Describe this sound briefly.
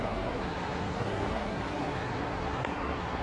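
Steady rushing wind.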